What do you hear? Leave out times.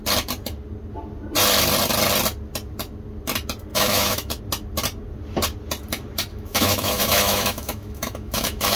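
High-voltage fractal (Lichtenberg) burning on a soaked cedar board.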